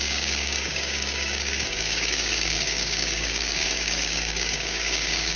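Small electric motor driving a 3D-printed plastic differential in a 1/24-scale RC car's front axle, the gears and wheels spinning with a steady whir; a low hum underneath steps in pitch about once a second.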